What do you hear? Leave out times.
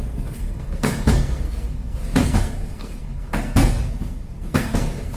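Boxing gloves smacking together as a jab is thrown and parried or countered in a partner drill.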